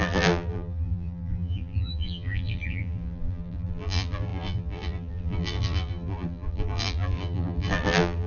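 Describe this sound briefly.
Short clicks and knocks of small toy parts being handled, over a low steady hum.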